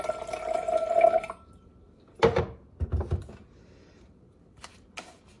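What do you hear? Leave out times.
Dishes and cutlery clinking and knocking.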